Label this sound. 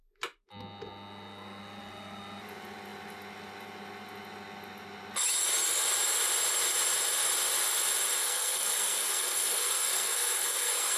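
lathe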